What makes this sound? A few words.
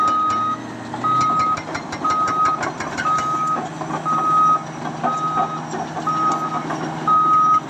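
bulldozer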